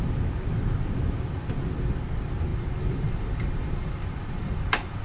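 Cricket chirping in short pulses about three times a second, with a brief pause near the start, over a steady low rumbling noise. A single sharp click near the end is the loudest sound.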